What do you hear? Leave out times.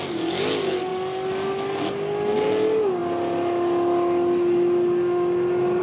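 Chevrolet S-10 drag truck's engine at full throttle, launching off the line and accelerating down the strip.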